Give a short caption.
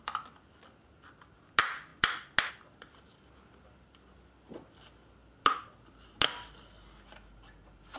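A thin metal dam plate and tape being worked loose by hand from cured epoxy on a small engine block: irregular clicks, knocks and light metallic clinks.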